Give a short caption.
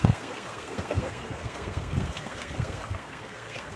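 Small sea waves lapping and splashing against shoreline rocks, an uneven watery wash with irregular low rumbles running through it.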